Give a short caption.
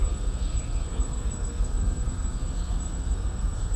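American robin nestlings begging in the nest.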